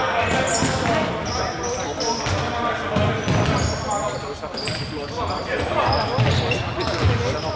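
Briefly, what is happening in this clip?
Futsal being played on a sports-hall floor: the ball is kicked and bounces, trainers squeak, and players call out, all echoing in the large hall.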